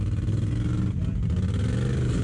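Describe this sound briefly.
ATV engine running and revving unevenly as the quad works through a deep mud hole.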